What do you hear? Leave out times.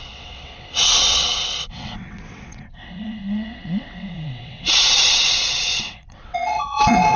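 A person imitating a Tokyu 8500 series train with their mouth: three loud hisses of compressed air, as at a stopped train.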